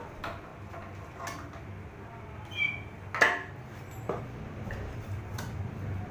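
Clinks and knocks from an air-conditioner fan motor assembly being handled and turned over, as its metal and plastic parts knock against each other and the bench. There is a scattered series of short knocks, the loudest about three and a half seconds in, with a brief ringing clink just before it.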